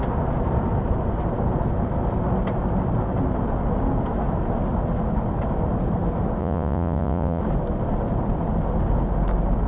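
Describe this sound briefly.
City bus driving along at speed, its engine and road noise heard from inside the cabin, with a few faint ticks.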